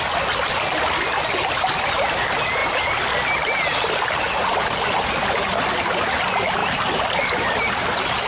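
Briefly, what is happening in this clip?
Steady babbling of a stream: water trickling and gurgling evenly throughout.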